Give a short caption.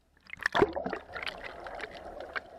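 Muffled water sloshing and gurgling heard underwater through a camera housing, with several loud surges.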